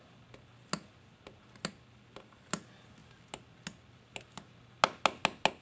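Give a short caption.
X-Acto knife tip striking a phone's sapphire-crystal glass screen protector.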